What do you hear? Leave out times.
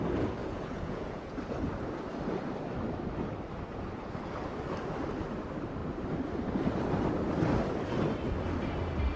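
Sea surf washing over shoreline rocks, swelling and falling, with wind buffeting the microphone.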